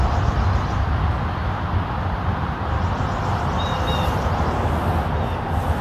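Outdoor ambience: a steady low rumble, with a brief high bird chirp about three and a half seconds in.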